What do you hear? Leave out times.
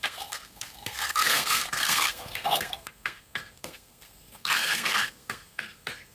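Wet concrete being smoothed by hand.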